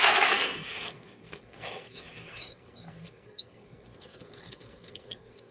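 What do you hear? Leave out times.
Day-old Belgian Liège x Donnelly's Pyle cross chicks peeping faintly now and then, short thin high peeps, some in quick runs. There are scratchy rustles in dry leaf litter.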